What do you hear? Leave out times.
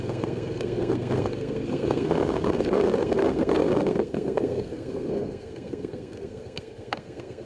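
Motorcycle engine running under way, its pitch rising and falling several times as the throttle opens and closes.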